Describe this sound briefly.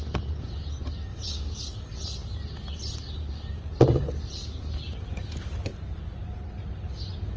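Birds chirping over a steady low outdoor rumble, with now and then the short scrape and tap of a metal putty knife mixing Bondo body filler on a board and spreading it on a door.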